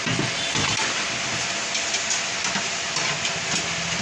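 Metal case of a 32-channel DVR knocked and set down on a counter while being handled. There are a few sharp knocks in the first second, then several light ticks.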